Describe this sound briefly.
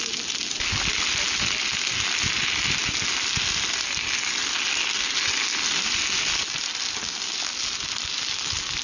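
Okonomiyaki frying in a hot iron pan: a steady sizzle with many small pops.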